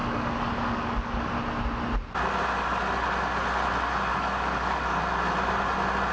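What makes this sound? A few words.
fire engine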